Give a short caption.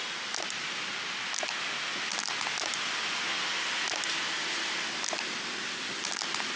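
Plastic bottle hopping along stone paving.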